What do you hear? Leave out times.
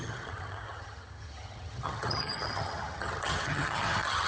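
Celluloid table tennis ball clicking off bats, table and floor in a reverberant hall, in uneven runs of sharp ticks, with some heavier low thuds among them.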